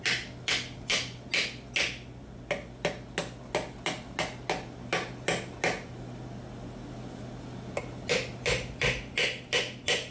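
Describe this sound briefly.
Small hammer tapping a wooden wedge into the kerf of an axe handle hung in a Plumb rafting axe head.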